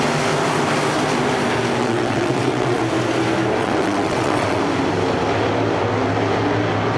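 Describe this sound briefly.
Several dirt-track race cars' engines running hard around the track, a loud, steady, overlapping drone of engine tones that rises and falls only slightly.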